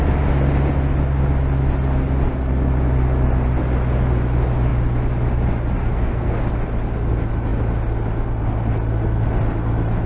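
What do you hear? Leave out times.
BMW R1250R's 1254 cc boxer twin pulling hard under acceleration.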